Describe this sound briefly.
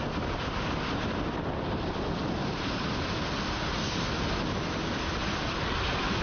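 Heavy rain pouring down, mixed with the rumble of a Mumbai suburban EMU local train running past along the platform. It is a steady, unbroken rushing noise.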